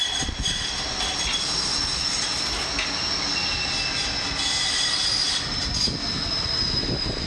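Bombardier Flexity 2 light rail tram passing close by with a rumble and several high, steady whining tones. Near the end a concrete mixer truck's diesel engine rumbles past, growing louder.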